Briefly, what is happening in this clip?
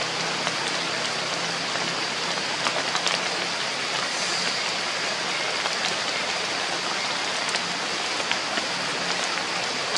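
Steady rain falling on forest leaves, an even hiss with scattered drip ticks.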